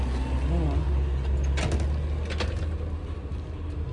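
Steady low rumble of a running vehicle, with a few sharp knocks of the phone being handled against clothing about one and a half seconds in and again shortly after.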